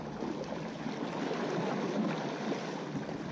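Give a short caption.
Small waves washing against rocks, with wind buffeting the microphone.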